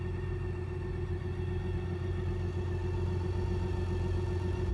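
BMW K 1600 GT SE's inline six-cylinder engine idling steadily.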